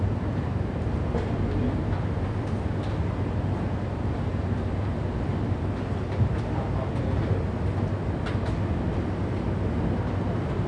Light rain, Thunder sound, Traffic Sound
Zoom H2n MS+ XY